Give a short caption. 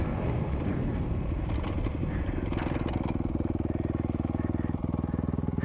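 Honda CRF250R dirt bike's single-cylinder four-stroke engine ridden hard, heard from on the bike, its pitch climbing and dropping again and again as it revs out and shifts through the gears.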